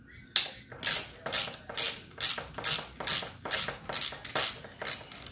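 Socket ratchet wrench clicking in quick back-and-forth strokes, about two a second, as a bolt on the motorcycle's clutch cable bracket is loosened.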